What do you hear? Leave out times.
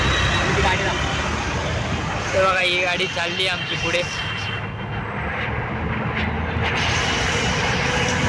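Road traffic and a vehicle's engine rumbling steadily under voices talking, heard from an open vehicle moving through city traffic.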